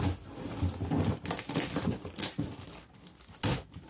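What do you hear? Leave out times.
Cardboard shipping box being cut open: packing tape slit and ripped with a small cutter, and cardboard flaps scraped, folded back and crinkled, in an irregular run of scratches, rips and rustles.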